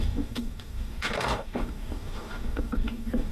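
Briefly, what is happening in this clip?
Light taps, knocks and rustling as a person moves about and handles things in a small room.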